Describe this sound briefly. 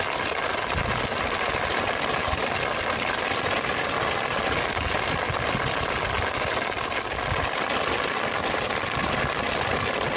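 Steady heavy rain with wind, gusts thumping irregularly on the microphone.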